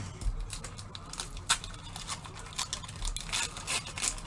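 Foil wrappers of Upper Deck hockey card packs being torn open and crinkled by hand, with cards handled and set down: a run of irregular crackling rustles.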